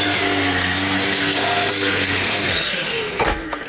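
Shark stick vacuum running over carpet with a steady motor whine, then switched off about two-thirds of the way in, the whine gliding down as the motor spins down. A sharp knock follows near the end.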